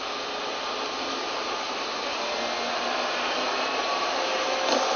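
Steady tyre and wind noise heard inside a 2025 Ram 1500's cabin at highway speed, growing slightly louder toward the end.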